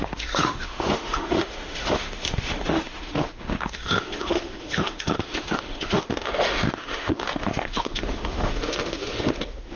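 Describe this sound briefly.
Close-up crunching and chewing of mouthfuls of shaved ice: a dense, irregular run of sharp crunches.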